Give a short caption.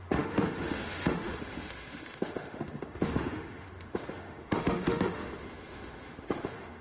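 Aerial fireworks going off in the neighbourhood: many sharp bangs and pops at irregular intervals, some coming in quick clusters.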